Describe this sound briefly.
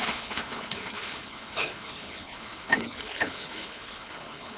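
Soldering header pins onto a circuit board: a handful of faint, light clicks and taps from the soldering iron and solder against the pins and board, scattered over a quiet room hiss.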